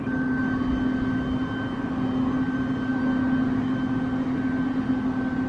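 A steady engine drone with a low hum and fainter higher tones over a noisy haze.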